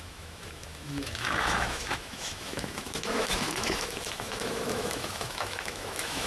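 Scattered clicks, crunches and scrapes of footsteps and gear moving on loose rock, with a short rush of noise about one and a half seconds in.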